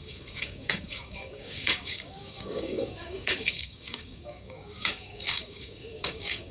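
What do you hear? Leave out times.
A machete blade striking into a coconut's fibrous husk, husking it by hand.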